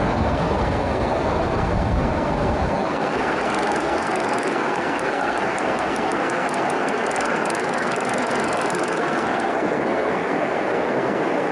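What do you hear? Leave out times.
Clear mountain stream running steadily over its bed, a continuous rush of water.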